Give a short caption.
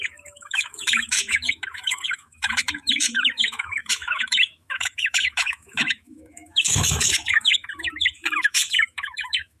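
A group of budgerigars chattering and chirping: a near-constant stream of short, high chirps.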